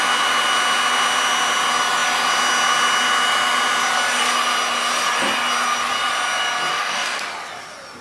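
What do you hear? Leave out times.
Electric hot-air blower running steadily with a motor whine, pushing wet epoxy resin around on a tile.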